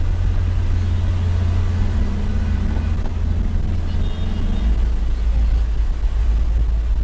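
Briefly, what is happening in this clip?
Toyota HiAce Commuter van's engine and road noise, heard from inside the cabin while driving: a steady low drone. The engine note climbs.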